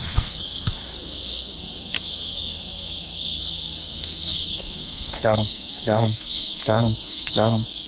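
Steady, high-pitched chorus of insects. From about two-thirds of the way in, a low, wavering, pitched call repeats about every two-thirds of a second over it, louder than the chorus.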